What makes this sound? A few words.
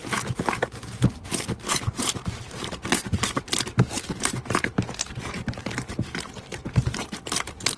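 slime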